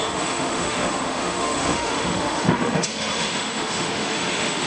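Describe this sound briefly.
Roll forming machine for photovoltaic support channels running: electric motor, gearboxes and forming rollers working a perforated steel strip, a steady mechanical din with a high thin squeal that comes and goes.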